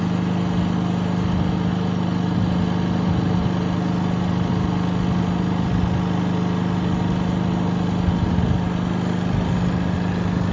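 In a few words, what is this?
diesel engine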